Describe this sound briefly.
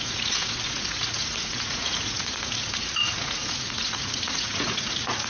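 Meat slices sizzling on the grill ring of a combination Korean barbecue and hot pot pan.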